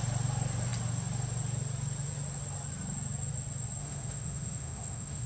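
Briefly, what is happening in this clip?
Insects buzzing steadily at one high pitch over a low, uneven background rumble.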